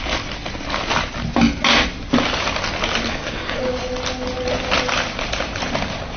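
Plastic courier mailer bag crinkling as it is cut open with scissors and pulled apart by hand, with one much louder crackle about one and a half seconds in.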